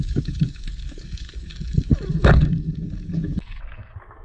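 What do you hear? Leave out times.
Water noise on an underwater camera during a spearfishing dive: rushing and gurgling water with a couple of sharp knocks.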